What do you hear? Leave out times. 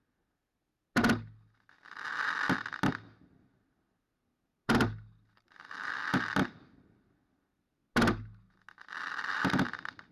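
Fireworks fired from ground-launched battery boxes at close range.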